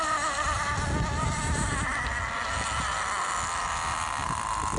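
CMB .45 glow-fuel nitro engine of an RC outrigger boat running at speed in the distance, a high thin buzz. Its pitch wavers for the first couple of seconds, then holds steadier and slowly drops. Wind rumbles on the microphone underneath.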